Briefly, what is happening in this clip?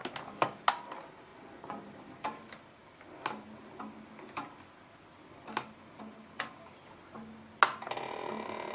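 Scattered light clicks and taps from a plastic hand-cranked sushi rice-forming machine and its wooden board as shaped nigiri rice pieces are pushed out of the mould.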